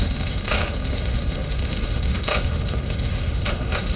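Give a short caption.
Bicycle ride heard from a bike-mounted camera: a steady low rumble of wind on the microphone and tyres rolling on pavement, with brief rattles and knocks scattered through as the bike goes over bumps.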